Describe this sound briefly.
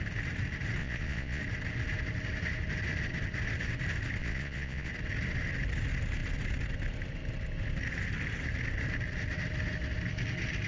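Jet boat running at speed on a river: steady engine and water-jet noise mixed with rushing water and wind on the microphone.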